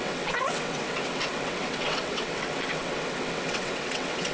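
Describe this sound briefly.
Scattered light clicks and taps of small tools and a metal plate being handled on a table, over a steady background hum.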